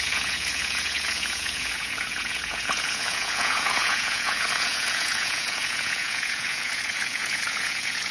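Battered perch fillets frying in hot oil in a skillet: a loud, steady sizzle.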